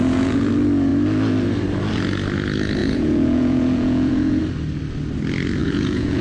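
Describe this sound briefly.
Enduro motorcycle engine under way on its break-in ride, its pitch rising and falling again and again as the throttle is opened and eased off, with short drops between pulls.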